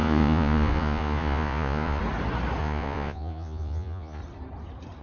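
Steady road traffic noise with a low rumble. It cuts off suddenly about three seconds in, giving way to quieter outdoor ambience with a couple of faint bird chirps.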